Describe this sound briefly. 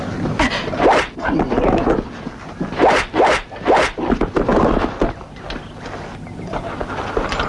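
A series of sharp cracks and knocks in clusters.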